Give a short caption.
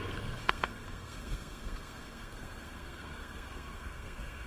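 Car driving, heard from inside the cabin: steady engine and road rumble with a light hiss.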